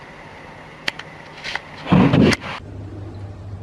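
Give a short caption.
A sharp knock.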